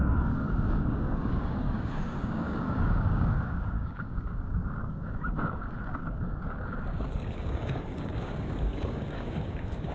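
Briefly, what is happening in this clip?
Seawater sloshing and splashing around a bodyboard right at the microphone.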